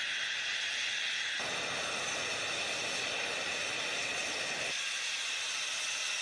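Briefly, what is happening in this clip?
Tupolev Tu-160's four NK-32 turbofan engines running as the bomber taxis: a loud, steady jet whine over a hiss, with several high tones held throughout.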